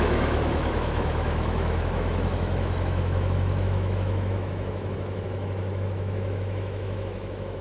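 Small old farm tractor's engine running steadily as the tractor drives away, growing fainter.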